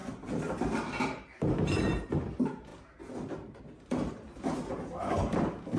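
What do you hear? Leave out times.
Wooden cabinet end panel being wrenched loose by hand, giving an irregular run of cracks, creaks and knocks.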